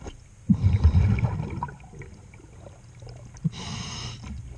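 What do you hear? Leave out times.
A diver breathing through a regulator underwater.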